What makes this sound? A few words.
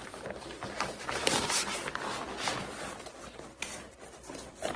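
stuff sack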